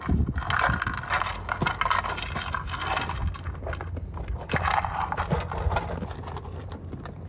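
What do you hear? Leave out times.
Farm animals moving about: irregular knocks, clicks and rustling.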